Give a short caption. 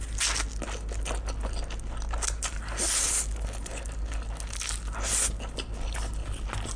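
Close-miked chewing and crunching of mouthfuls of stir-fried instant noodles, with frequent short, sharp mouth clicks and smacks at an irregular pace.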